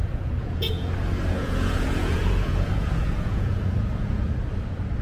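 Street traffic with a steady low engine rumble. A short, sharp sound comes about half a second in, and a vehicle passes close by around one and a half to two and a half seconds in.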